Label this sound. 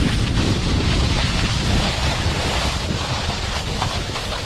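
wind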